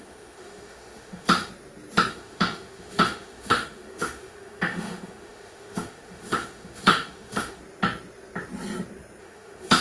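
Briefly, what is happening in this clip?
Kitchen knife cutting on a wooden chopping board.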